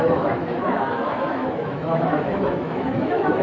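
Indistinct chatter of several people talking at once in a room.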